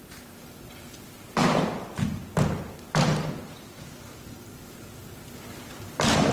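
A series of heavy, sharp thuds that ring on in a large echoing space: four in quick succession about one and a half to three seconds in, then one more near the end.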